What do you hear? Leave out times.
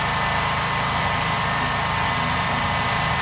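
An engine-driven machine in a service van running steadily with a low hum.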